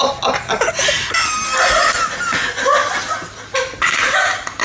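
A person chuckling and laughing in short bursts.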